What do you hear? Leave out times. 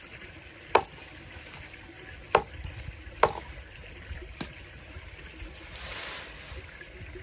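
Axe chopping dry branches.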